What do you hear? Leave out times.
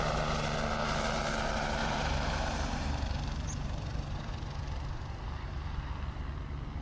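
Airliner flying overhead.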